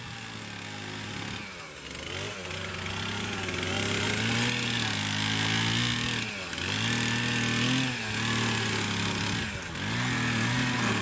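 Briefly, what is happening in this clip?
Gas chainsaw cutting through a log, its engine revving to full throttle in about four long bursts, with the pitch dropping back between cuts.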